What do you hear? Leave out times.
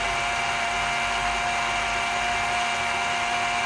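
Ninja BLAST cordless portable blender's battery-powered motor running one long blend cycle, its blade churning a smoothie with frozen pieces in it. A steady whine that holds one pitch, described as quite a long spin.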